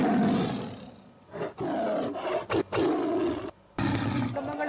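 Three loud roars, each about a second long, of the kind tagged as a big cat's. They are followed near the end by a voice.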